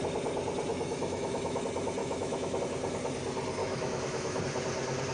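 Atlas 330.1 crane's hydraulic system running under load as the crane slews, a steady drone with a rough, abnormal metallic sound that the operator traces to the hydraulic pump. A lower hum grows stronger about four and a half seconds in.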